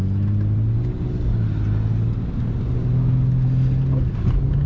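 Naturally aspirated Ford FG Falcon engine heard from inside the cabin during a slide. The revs rise and fall twice: they climb in the first second and drop, then climb again from about three seconds in and fall back.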